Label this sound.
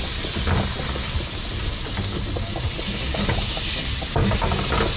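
frying fish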